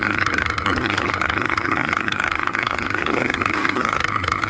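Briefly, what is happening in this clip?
Garden pulling tractor's engine: a few faint knocks.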